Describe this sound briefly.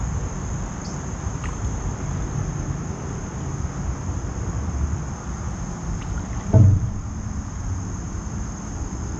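Insects trilling steadily in one high, even tone, over a low rumble.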